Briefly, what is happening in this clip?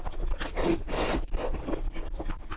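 Close-miked wet chewing and slurping of saucy stir-fried noodles.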